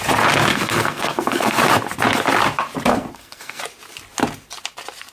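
Brown paper mailer crinkling and rustling as it is pulled open by hand and its contents are taken out, for about four seconds. After that come quieter, scattered rustles and clicks as the items are handled.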